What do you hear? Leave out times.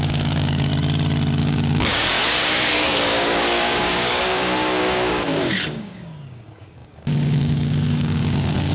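Supercharged, nitro-burning Hemi V8 of a front-engine Top Fuel dragster, loud and steady at idle.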